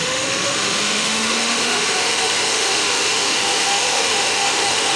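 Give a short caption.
Stand mixer motor running with its wire whisk beating whipping cream and powdered sugar in a stainless steel bowl, a steady mechanical whir.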